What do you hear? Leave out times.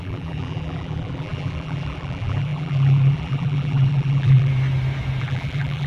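Cordless drill running with a foam polishing pad, buffing polish onto a plastic headlight lens.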